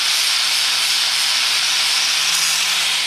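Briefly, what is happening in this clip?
Electric angle grinder with a sanding disc grinding a thick steel chain link flat: a steady motor hum under a loud grinding hiss, the motor note dipping briefly several times.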